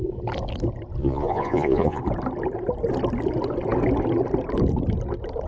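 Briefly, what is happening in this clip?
Muffled underwater gurgling and bubbling of water moving around a submerged camera, swelling and fading irregularly, with scattered sharp clicks.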